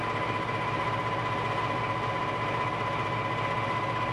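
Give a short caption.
Class 14 diesel-hydraulic locomotive's engine running loud and steady, heard from the cab.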